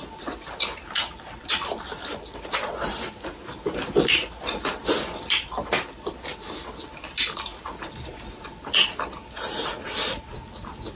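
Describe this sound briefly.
Eating sounds close to the microphone: chewing, lip smacks and crunches, with fingers working through rice and curry.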